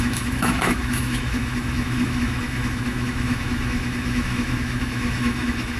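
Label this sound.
scissors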